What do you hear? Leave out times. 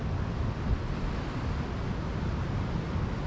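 Pacific Ocean surf breaking on a sandy beach, with foam washing up over the sand.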